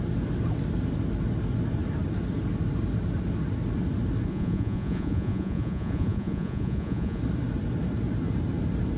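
Steady low rumble of a Ryanair Boeing 737-800's engines and air noise, heard inside the passenger cabin.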